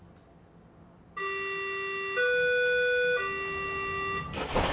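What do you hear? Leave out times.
Door-closing warning signal of a Berlin S-Bahn class 481 train.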